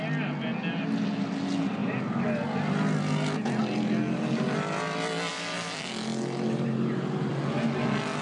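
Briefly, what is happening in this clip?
Race car engines running hard as cars pass one after another on the circuit. The engine pitch steps up and down with gear changes and rises as the cars accelerate by.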